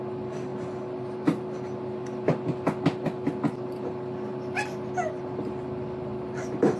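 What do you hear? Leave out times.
Scattered light clicks and taps of kitchen handling over a steady low hum.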